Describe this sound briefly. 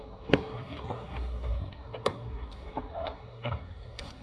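Irregular clicks and knocks of a small wrench and hands working blind behind a Ford Ka's headlight, undoing its hidden third mounting screw.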